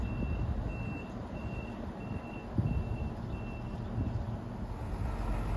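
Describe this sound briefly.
Diesel engines of a Siemens Desiro class 642 railcar running with a steady low rumble.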